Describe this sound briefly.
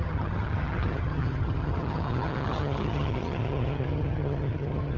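A road vehicle passing on the street.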